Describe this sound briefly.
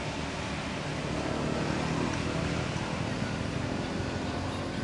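Outdoor background noise.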